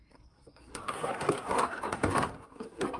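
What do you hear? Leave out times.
Loud close rustling and crackling, the sound of something being handled right at the microphone.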